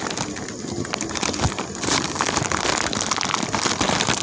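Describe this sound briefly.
Black plastic poly mailer bag being handled and crinkled.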